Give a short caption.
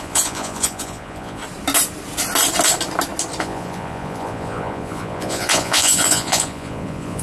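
Flat steel bar stock being handled on a workbench: sharp metallic clinks and knocks as the pieces tap against each other, the bench and the steel vise, coming in short scattered clusters.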